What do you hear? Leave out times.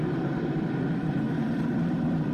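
Small-block V8 dirt modified race cars running past in a pack on the dirt oval, several engines at once blending into one dense, steady sound.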